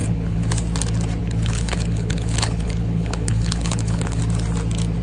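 Clear plastic packet crinkling as a pack of paper ephemera pieces is opened and handled: many small irregular crackles over a steady low hum.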